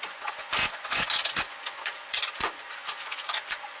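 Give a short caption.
Irregular clicks and creaks from a padded weight bench and rustling clothing as a person shifts and stretches on it, over a faint steady hum.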